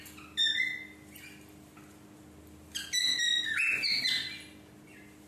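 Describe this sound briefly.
Budgerigar chirping in quick bouts of sharp, pitch-sliding calls, four bouts with short pauses between, while being hand-fed formula from a syringe.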